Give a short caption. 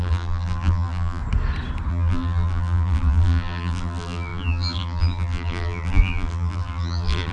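Outdoor ambience: wind buffeting the microphone with a low rumble, small birds chirping on and off, and light scratching of a graphite stick on paper.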